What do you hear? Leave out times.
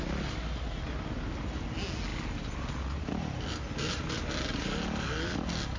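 Dirt bike and four-wheeler engines running, their revs rising and falling, over a steady low rumble.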